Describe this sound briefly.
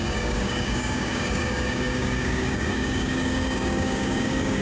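Running sound heard inside the car of a JR Musashino Line electric commuter train.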